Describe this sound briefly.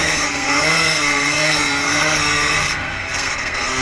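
Two-stroke dirt bike engine revving up and down as the bike rides across rough ground, its pitch climbing and dropping again and again over a steady low rush.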